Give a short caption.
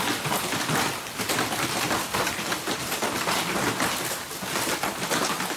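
Heavy rain mixed with small hailstones falling on stone paving tiles: a steady dense hiss with many sharp ticks of individual hits.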